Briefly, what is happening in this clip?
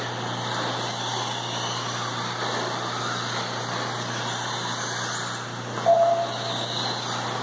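Radio-controlled cars racing around a dirt track: a steady mechanical whir and hiss.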